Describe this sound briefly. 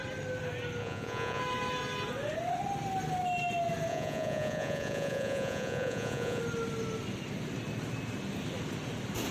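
Manual cotton candy machine's spinning head whining.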